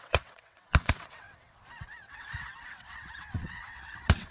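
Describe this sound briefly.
A large flock of snow geese calling continuously in a dense honking chorus.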